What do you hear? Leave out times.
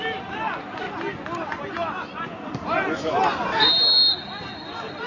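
Footballers' voices shouting and calling to each other across the pitch.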